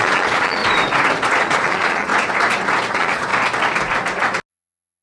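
Audience applauding, a dense run of many hands clapping that cuts off abruptly about four and a half seconds in.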